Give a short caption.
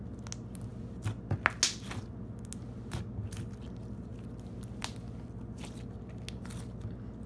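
Hands kneading brown Daiso clay into white slime.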